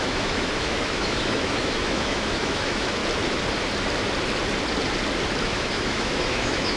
Soundscapes > Nature
Stream Running Water and Birds
Running water just down stream where there used to be a mill long time ago. It's spring time so the birds are chirping from above. The birds are much more prominent in the hight channels as a consequence. Recorded in 6 channels surround, L, R, Ls, Rs, Lt and Rt. The uploaded file has10 channels to easily fit into a Dolby Atmos bed track in the following channel layout: L, R, C, LFE, Ls, Rs, Lr, Rr, Lt, Rt. The C, LFE, Lr and Rr are left empty. Try panning the surrounds into the rear channels to get a more immersive sound.